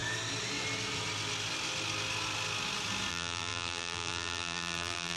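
Handheld electric power saw spinning up at the start, then running steadily as it cuts through a board.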